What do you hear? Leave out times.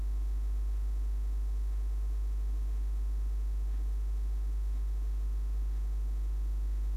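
Steady low electrical mains hum with a ladder of fainter higher overtones.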